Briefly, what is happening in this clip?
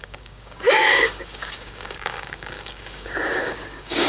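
A woman sobbing: about five short, breathy gasps and sniffs with short pauses between them.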